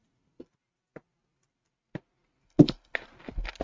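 A few faint isolated clicks, then a soft knock near the end followed by a quick run of light taps: small handling sounds.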